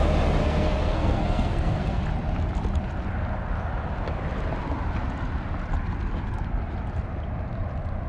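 Semi-truck passing close by. Its engine and tyre noise is loudest at the start and fades over the next few seconds as it moves away, leaving a steady low rumble.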